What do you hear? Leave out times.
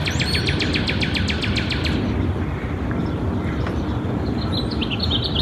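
Songbirds singing.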